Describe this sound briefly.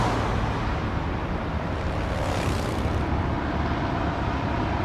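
Street traffic: a steady hum of engines and tyres.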